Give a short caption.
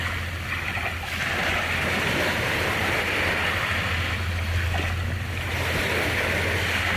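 Sea waves washing onto a beach.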